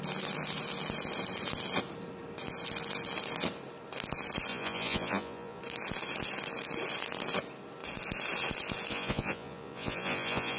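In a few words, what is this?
welding arc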